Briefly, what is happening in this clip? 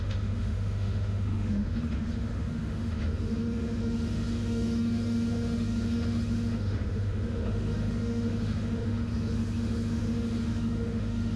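Case CX210C crawler excavator's diesel engine and hydraulics running steadily under working load, heard from inside the cab: a loud, even hum that swells slightly at moments. A few faint knocks come through as the bucket digs.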